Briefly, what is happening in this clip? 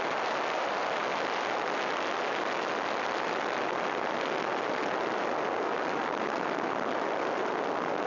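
Steady rushing road and wind noise of a vehicle driving across a dry lakebed.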